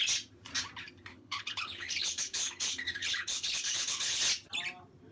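Budgerigars chattering in breeding season: a fast run of short chirps and harsh squawks, thickening into a denser scratchy stretch about three and a half seconds in, with a brief warbled call just after.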